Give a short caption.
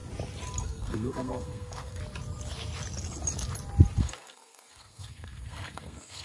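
Footsteps of a person in flip-flops walking on a grassy rice-paddy bund, over a low steady rumble of wind on the microphone.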